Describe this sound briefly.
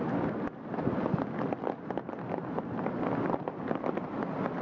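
Steady rain falling, a constant hiss dotted with many close, sharp drop ticks.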